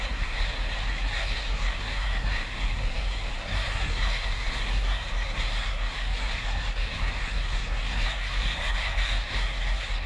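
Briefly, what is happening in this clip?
A car driving along at road speed, heard from a camera mounted on the hood: a steady, loud low rumble of wind and road noise with a hiss over it.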